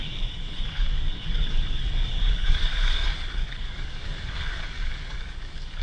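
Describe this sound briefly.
Wind buffeting a skier's action-camera microphone in a steady low rumble.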